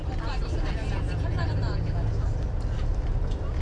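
Steady low rumble inside a moving coach bus, with faint passenger talk over it.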